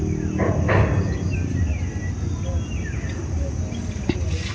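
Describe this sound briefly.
Outdoor nature ambience: insects giving a steady high buzz, with faint bird chirps.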